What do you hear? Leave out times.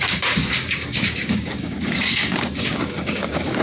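Irregular clicks and taps of a German Shepherd's claws on a bare hardwood floor as the dog moves about, with a few louder thumps in between.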